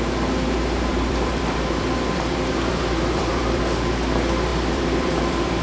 West Oakland Bart station /subway/ - ride through a tube towards San Francisco
approaching West Oakland Bart /subway/ station and a ride through a tube under the SF Bay towards The San Francisco
Oakland, CA, USA, 20 November 2010